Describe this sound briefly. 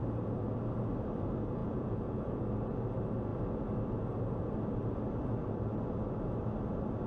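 Pilatus PC-12's single Pratt & Whitney PT6A turboprop engine and propeller running steadily during descent on approach, heard from inside the cockpit as a loud, even drone with a constant low propeller hum.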